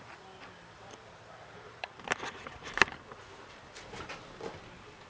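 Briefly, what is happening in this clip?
Scattered clicks and rustles of a handheld camera being handled and repositioned.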